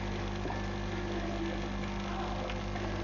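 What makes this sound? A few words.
hum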